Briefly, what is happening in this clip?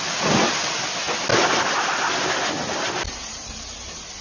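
A string of short, abruptly cut workshop sounds from car detailing: power tools running and scrubbing noise.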